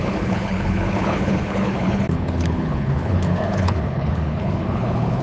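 Car engines running at low speed, a steady low rumble heard from inside a car, with a few light clicks in the second half.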